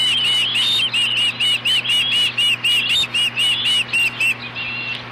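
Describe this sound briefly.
Ospreys calling almost nonstop in rapid, high-pitched chirps.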